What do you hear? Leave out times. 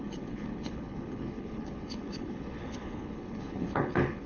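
Paintbrush dry brushing a small textured model wall: light, quick scratchy ticks of the bristles flicking over the surface, coming in runs.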